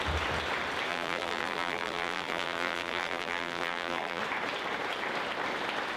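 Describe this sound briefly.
A crowd applauding steadily, many hands clapping at once.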